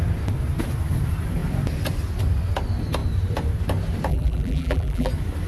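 A cleaver chopping roast meat on a wooden block: a run of about ten steady chops, roughly three a second, beginning about one and a half seconds in.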